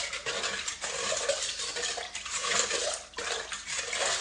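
A spoon stirs salt-and-sugar brine round a stainless steel mixing bowl while the salt and sugar are still dissolving. It makes a continuous swishing and scraping, with a few sharp clicks of the spoon against the bowl.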